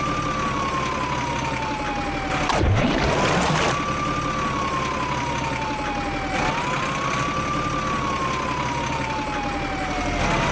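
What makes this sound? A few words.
siren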